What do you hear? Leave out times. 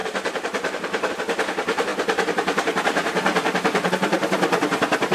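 Two Vale of Rheidol narrow-gauge 2-6-2T steam tank locomotives, Nos. 7 and 8, double-heading a mixed train past at close range.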